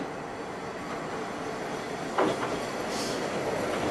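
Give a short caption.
HSOR-100 diesel railcar pulling into a station and braking to a stop: the engine and wheels on the rails grow steadily louder as it draws alongside, with a couple of sharp clacks over rail joints early on.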